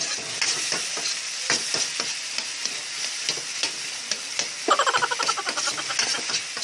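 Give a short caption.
Tomatoes, onion and ginger sautéing in hot oil in a metal wok, a steady sizzle under repeated clicks and scrapes of a metal ladle stirring and crushing them against the pan.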